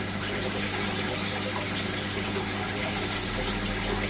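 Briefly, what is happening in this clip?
Aquarium water circulation: a steady rush of moving water with a low, steady hum underneath.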